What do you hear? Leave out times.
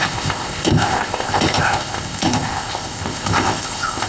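Sauce sizzling in a frying pan while battered fried shrimp are stirred with chopsticks and a spoon.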